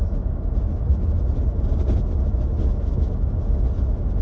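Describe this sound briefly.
Steady low rumble of road and engine noise inside a moving car's cabin while driving on a paved road.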